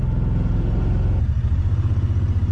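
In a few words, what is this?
UTV engine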